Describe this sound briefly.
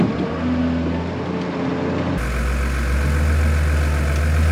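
Wheel loader's diesel engine working, its pitch rising and falling as it revs while scooping and lifting manure.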